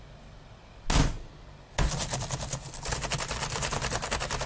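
A computer keyboard slammed once, a loud bang about a second in, then a fast clatter of keys being mashed, about ten keystrokes a second, starting about a second later.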